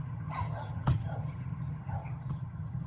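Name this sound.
volleyball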